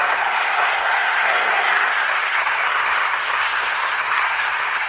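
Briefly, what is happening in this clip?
Large audience applauding steadily.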